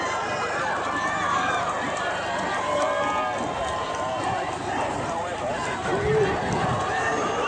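Crowd of rowing supporters shouting and cheering the eights on, many voices overlapping at once, without a break.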